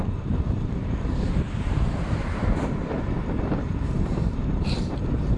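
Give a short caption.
Wind buffeting the microphone of a bike-mounted camera while riding, a steady low rumble.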